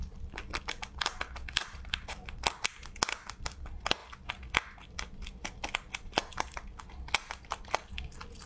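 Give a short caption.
A rabbit biting and chewing a hard heart-shaped treat, close-miked: quick runs of crisp crunches with short pauses between them.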